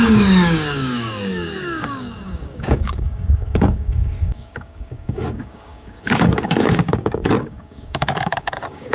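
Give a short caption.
Evolution 18V cordless wet/dry vacuum switched on.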